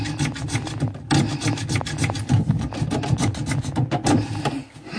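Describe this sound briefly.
Rapid back-and-forth rasping strokes of a hand tool worked by hand against a cupboard wall.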